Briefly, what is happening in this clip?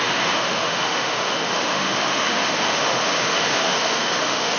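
In-bay automatic car wash running: water spray and the wash machinery make a steady rushing noise with a faint steady high whine, while the spinning brushes of the gantry move onto the car.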